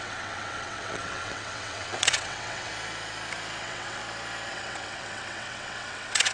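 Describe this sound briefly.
ATV engine running.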